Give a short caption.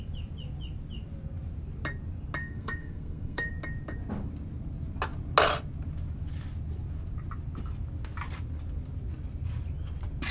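Metal teaspoon stirring coffee in a glass, clinking against the glass again and again, a few of the clinks ringing briefly.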